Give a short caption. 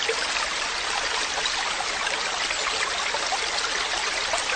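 Flowing water running steadily, the sound of a stream, without pause.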